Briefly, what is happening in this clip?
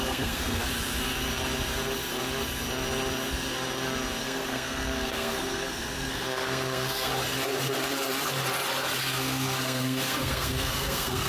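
Ryobi 1600 PSI electric pressure washer running, its motor and pump humming steadily under the hiss of water spray striking a car's body, the spray swelling and fading as the wand moves.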